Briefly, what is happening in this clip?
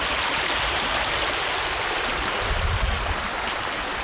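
Shallow creek rippling over a stony riffle.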